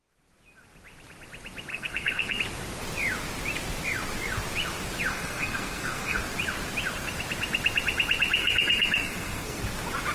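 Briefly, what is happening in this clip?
Laughing kookaburra calling.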